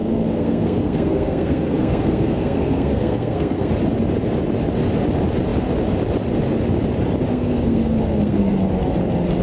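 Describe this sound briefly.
Honda S2000 four-cylinder engine in an open-cockpit Westfield clubman car running hard on track, heard onboard over heavy wind noise.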